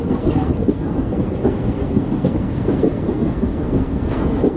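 Express passenger train running at speed, heard from alongside its coaches: a steady low rumble of wheels on rail with scattered clicks and knocks from the rail joints.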